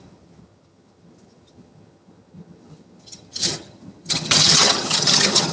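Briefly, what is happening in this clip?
Crinkling of a baseball card pack's wrapper and cards being handled and shuffled: a few brief rustles.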